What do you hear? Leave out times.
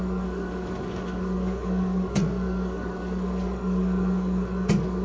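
Sewing machine stitching small fabric appliqué flowers down at their centres: a steady motor hum with occasional sharp clicks scattered through it.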